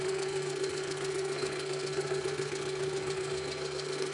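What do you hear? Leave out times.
Small metal lathe running at a constant speed while a spinning hob cuts teeth into a worm gear blank: a steady motor hum and whine over a continuous hiss.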